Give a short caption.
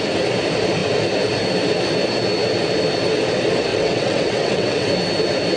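Two-seat MiG-15UTI jet fighter's turbojet running steadily in flight, a constant high whine over a steady rush of air, heard from a camera on the wing.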